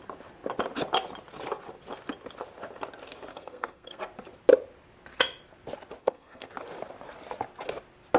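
New ceramic brake pads and their metal shims being taken out of a cardboard box: cardboard rustling and scraping with light metallic clicks and clinks, and a sharper knock about four seconds in.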